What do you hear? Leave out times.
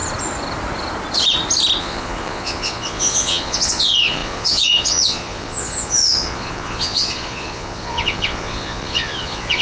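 Small songbirds chirping and calling in short, high, repeated notes over a faint steady outdoor background.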